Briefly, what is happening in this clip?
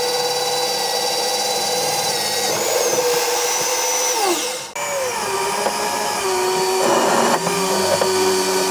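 Bosch bench drill press running with a steady whine as it drills holes through a steel bar.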